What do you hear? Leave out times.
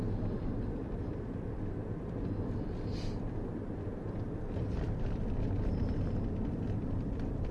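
Steady low road and engine rumble inside the cabin of a car driving at moderate speed.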